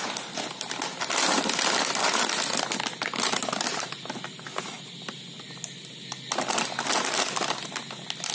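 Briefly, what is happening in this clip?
A brown kraft-paper delivery bag being handled and pulled open by hand, the paper crinkling and rustling in uneven bursts.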